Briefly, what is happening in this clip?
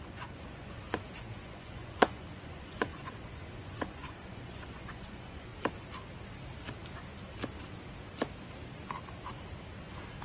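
A large kitchen knife slicing onion on a plastic cutting board.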